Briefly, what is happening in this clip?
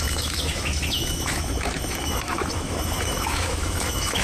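Birds chirping over a steady low rumble, with scattered clicks of a ladle stirring a large pot of mung beans at a rolling boil.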